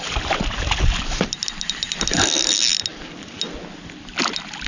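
Spinning reel being cranked to bring in a hooked salmon trout: runs of fast mechanical clicks, with a short louder rushing stretch in the middle.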